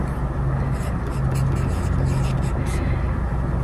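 Pencil writing on paper: faint, short scratching strokes, over a low steady hum.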